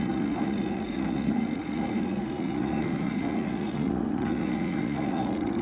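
Electric motor of a grinding-wheel cutter sharpener running at a steady hum with a constant hiss, the wheel not yet grinding.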